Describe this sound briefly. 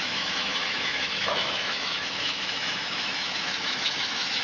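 Four-head horizontal lath slicing machine running steadily, its electric motors and saw heads giving a loud, continuous mechanical noise as a board is fed through by spiked rollers.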